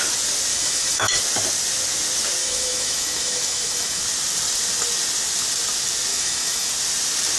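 Onion and spice mixture sizzling steadily in hot oil in a non-stick pan as mashed potato and crumbled paneer are added, with a single sharp knock about a second in.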